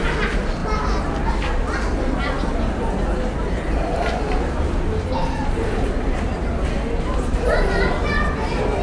Berlin, Kreuzberg, former Berlin Wall area, poeple passing-by under bridge, 25y of German Unity celebrations.
(Sony PCM D50, DPA4060)